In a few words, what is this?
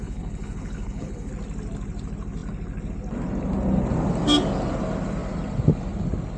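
vehicle horn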